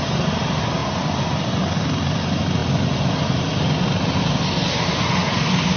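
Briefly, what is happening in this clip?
Military helicopter's rotor and turbine engines running loudly and steadily as it moves slowly across the airfield.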